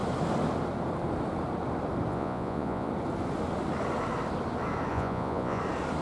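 Steady wash of a calm sea on the shore, mixed with wind on the microphone.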